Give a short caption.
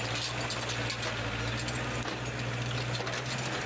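Tractor engine running steadily while towing a trailer over rough ground, with a few short knocks and rattles.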